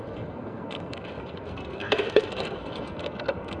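Scattered clicks and knocks of hands rummaging in the bottom of a small outrigger boat, with a denser, louder cluster about two seconds in, over a steady hiss of wind and sea.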